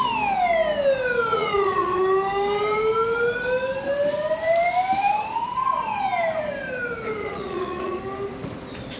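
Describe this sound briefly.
Vehicle siren wailing.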